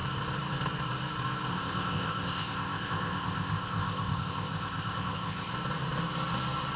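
Pressure washer's engine running steadily at an even pitch, with a constant hiss over it.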